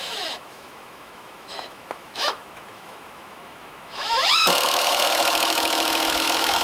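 Cordless drill driving a screw into stacked 2x lumber: a short whir at the start and two brief trigger blips, then the motor winds up and runs loaded for about three seconds before cutting off suddenly.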